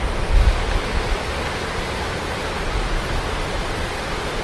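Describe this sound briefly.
Wind buffeting the microphone over a steady rushing hiss.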